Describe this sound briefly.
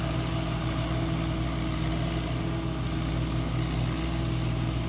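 Engine of a T. Charoen Kanchang 2017 tracked rice combine harvester running steadily under load while it harvests.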